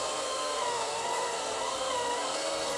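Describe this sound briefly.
Battery-powered Stihl MSA 200 chainsaw running as it cuts through a large oak log: an electric motor-and-chain whine whose pitch wavers and sags under the load of the thick wood.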